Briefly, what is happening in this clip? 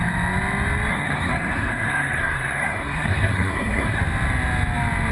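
2004 Yamaha YZF-R1's inline-four engine at racing speed, its revs repeatedly climbing under acceleration and dropping back on braking for corners.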